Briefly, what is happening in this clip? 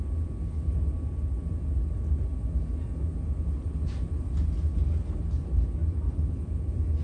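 Onboard sound of English Electric Millennium Car tram 707 running along the track: a steady low rumble.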